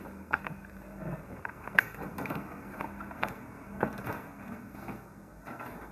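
Kittens eating from a ceramic bowl and plastic trays: irregular small clicks, knocks and rustles, the sharpest about two seconds in, over a faint steady hum.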